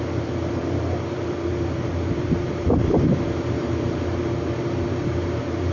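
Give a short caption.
Steady hum of running air-conditioning outdoor units, with two steady tones over a low rumble.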